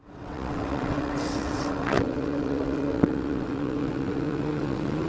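Triumph Speed Four's 600 cc inline-four engine running steadily at road speed, with wind and road noise over the helmet camera, fading in just after the start. The engine pulls smoothly with no stutter or cough, its trouble cured by tightening a loose positive battery terminal.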